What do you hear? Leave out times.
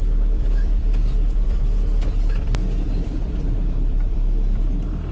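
Vehicle engine running steadily, heard from inside a van's cab as it is driven slowly.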